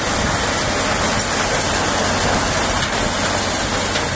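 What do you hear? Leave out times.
Crushed brick and stone rubble sliding and pouring out of a raised tipper body in a continuous rattling rush, over the steady running of a Tatra 815 8x8 truck's diesel engine.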